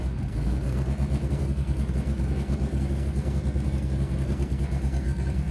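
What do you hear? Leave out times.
Engine of a 4x4 drag-racing VW Gol running at idle in a steady, loud beat.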